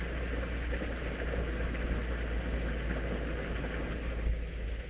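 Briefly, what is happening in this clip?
Mazda MX-5 990S's 1.5-litre four-cylinder engine pulling the car along, heard from the driver's seat with wind and road noise. The engine note rises and falls a few times as the car drives.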